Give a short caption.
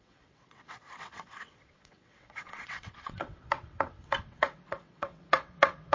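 Kitchen knife cutting a green bell pepper on a wooden cutting board: a few slower slicing strokes.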